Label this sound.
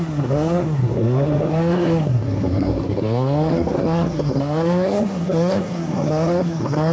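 car engine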